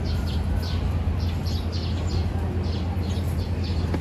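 Birds chirping in short, quick repeated notes, several a second, over a steady low hum.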